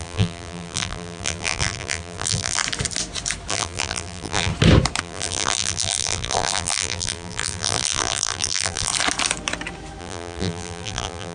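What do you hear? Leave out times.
Thin clear plastic bag crinkling and rustling as it is torn open and a small plastic stand is pulled out.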